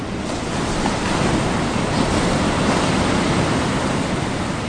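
Steady rushing noise of surf, even and without distinct events, under the closing card.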